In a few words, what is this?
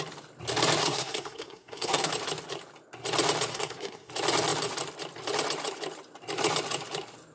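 sewing machine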